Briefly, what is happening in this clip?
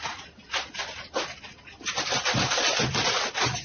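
Metal spoon stirring and scraping against a steel wok of simmering egg soup: scattered scrapes and clicks.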